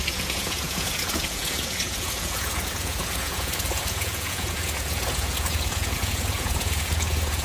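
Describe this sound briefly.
Running water trickling and pouring steadily, with a low rumble underneath.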